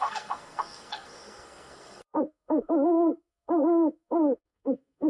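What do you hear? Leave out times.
Owl calling.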